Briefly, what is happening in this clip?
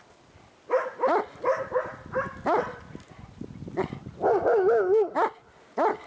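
Shiloh Shepherd barking over and over, about a dozen short barks.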